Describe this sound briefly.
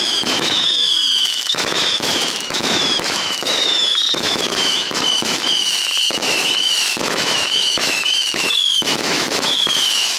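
'Samurai' consumer firework cake firing shot after shot in quick succession, with short falling whistles again and again over the bangs.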